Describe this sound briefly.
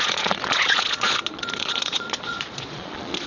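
Plastic grow bags crinkling and oyster mushroom clusters cracking as they are pulled off by hand.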